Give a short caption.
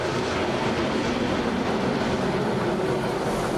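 A C-705 anti-ship missile launching from a warship: the rocket motor's roar starts abruptly and holds as a loud, steady rushing noise.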